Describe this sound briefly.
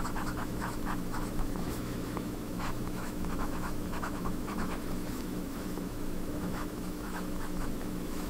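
Steel zoom nib of a Sailor 1911S fountain pen scratching across paper as words are written, in short strokes with brief pauses, over a low steady hum.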